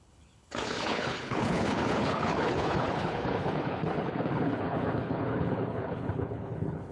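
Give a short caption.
A deafening close thunderclap.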